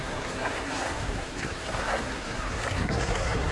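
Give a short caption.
Sea water sloshing and lapping close to the microphone as small waves wash through the shallows, a steady wash with light irregular splashes.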